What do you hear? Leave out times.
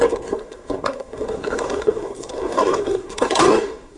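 Wooden parts of a handmade miniature tipper lorry clicking and knocking as its tipping bed and chassis are worked by hand.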